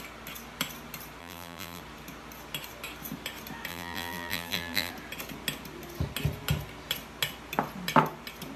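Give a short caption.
Metal spoon clinking and scraping against a small stainless steel bowl as butter and water are stirred together: rapid, irregular clinks throughout.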